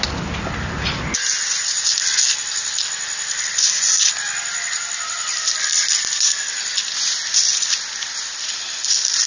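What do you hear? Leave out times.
Dry papery skins of small red onions crackling and tearing as they are peeled by hand against a large knife blade, in short bursts of crisp rustling.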